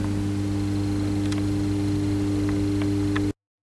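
Steady low electrical hum with a faint hiss and a few faint clicks, cutting off into dead silence shortly before the end.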